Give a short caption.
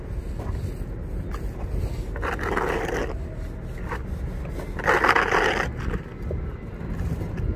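A spatula scraping and smearing thick filler paste across a rough fibreglass-and-resin surface in irregular strokes.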